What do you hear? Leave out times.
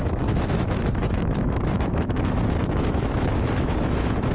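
Bass boat's outboard motor throttling up.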